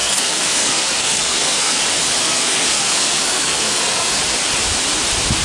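A steady, even hiss of background noise on an outdoor recording, with a few soft low thumps near the end.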